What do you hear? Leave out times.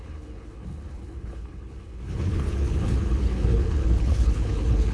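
Four-wheel-drive vehicle heard from inside the cabin, engine running at low speed with tyre and road rumble as it creeps along a snow-covered road.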